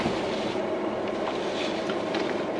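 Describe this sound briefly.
Mazda 3 reversing slowly: steady engine and road noise.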